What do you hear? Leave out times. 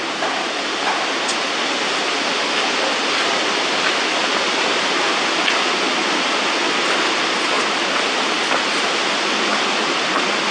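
Steady, even hiss of outdoor background noise, with a few small clicks scattered through it.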